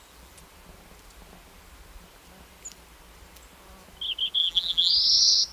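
Black-throated blue warbler singing once: a few short buzzy notes, then a longer buzzy note that rises in pitch, starting about four seconds in. Two faint high chips come before it.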